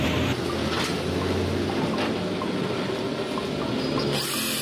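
Corded electric drill boring through an aluminium sliding-door rail, a steady whirr with light clicks, starting about half a second in.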